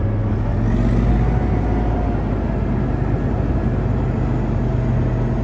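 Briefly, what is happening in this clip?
Diesel engine of a 1977 Caterpillar D8K crawler dozer running loudly.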